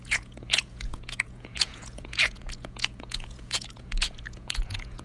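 Someone crunching and chewing a crunchy snack such as chips, a quick irregular run of sharp crunches, over a faint low hum.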